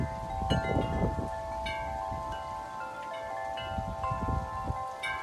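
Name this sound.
wind chime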